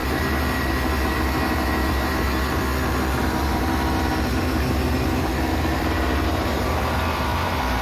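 Tall DJ sound-system speaker stacks playing a loud, steady drone heavy in deep bass, with no beat.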